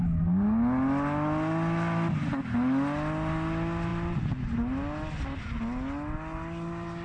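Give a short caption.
Drift car's engine revving hard.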